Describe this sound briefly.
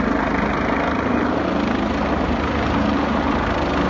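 Agusta A109E twin-turbine helicopter approaching to land, its rotor beating rapidly over the steady engine noise. The sound grows gradually louder as it descends closer.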